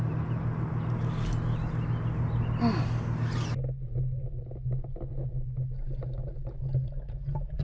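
A steady low hum with a rumble under it. The higher sounds above it cut out abruptly about three and a half seconds in and come back just before the end.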